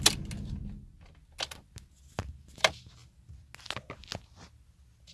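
A Dodge Ram pickup's low, steady running rumble cuts off abruptly about a second in as the ignition is switched off, just after a sharp click. Scattered clicks and knocks of hands in the cab follow.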